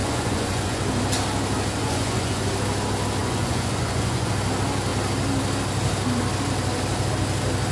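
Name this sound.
machine hum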